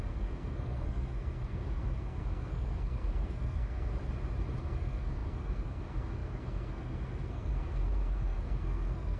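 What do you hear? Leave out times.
A car driving on a snow-covered road, heard from inside the cabin: a steady low rumble of engine and tyres.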